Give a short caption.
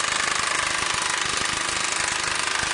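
Impact wrench hammering steadily as it drives a bearing puller's spindle, pulling the main bearing off a Yamaha XT600 single-cylinder crankshaft.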